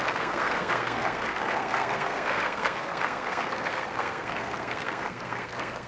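Audience applauding, a dense patter of many hands clapping that slowly thins out toward the end.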